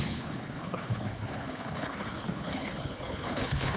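Low, steady rumble of skateboard wheels rolling over the skatepark's floor and ramps, with a faint knock right at the start.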